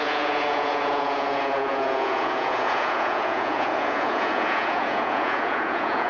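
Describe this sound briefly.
Low flypast of a Boeing 727 trijet together with four small propeller aerobatic aircraft: a loud, steady jet roar with a high whine.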